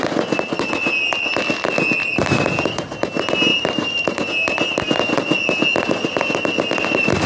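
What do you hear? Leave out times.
Fireworks display: a dense, continuous run of bangs and crackles.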